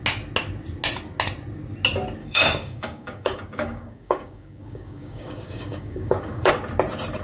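Wooden spatula scraping and knocking against a pan while pushing around a knob of butter that is still cold from the fridge. Irregular scrapes and taps, the loudest knock about two seconds in and two more sharp ones near the end.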